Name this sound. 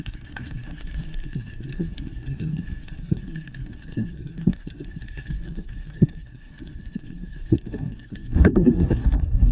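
water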